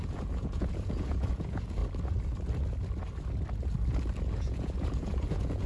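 Stroller wheels rolling over rough asphalt: a steady low rumble with many small irregular rattles and knocks.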